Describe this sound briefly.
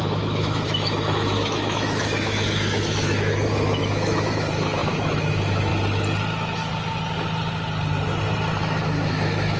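Heavy construction machine's engine running steadily under load.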